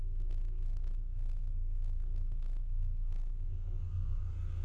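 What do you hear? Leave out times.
Classic Mini's A-series four-cylinder engine rumbling low at a crawl in slow traffic, picked up by a camera mounted on the car, with many small knocks and rattles over it.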